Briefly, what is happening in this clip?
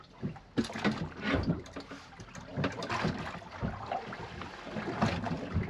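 Water splashing and sloshing unevenly beside a small boat while a small hooked fish is reeled in to the side.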